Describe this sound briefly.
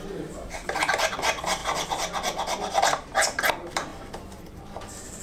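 Small hand file being worked by hand in quick back-and-forth strokes on a pipe part clamped in a bench vise, with a few brief pauses between runs of strokes.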